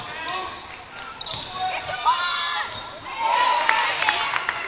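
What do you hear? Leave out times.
Live basketball game sound in a gym: the ball bouncing on the hardwood, sneakers squeaking, and players and onlookers calling out, echoing in the large hall.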